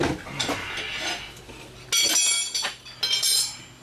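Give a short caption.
Steel tire irons clinking, scraping and knocking against a motorcycle wheel rim as an old tire is levered off: an irregular string of sharp metallic clanks.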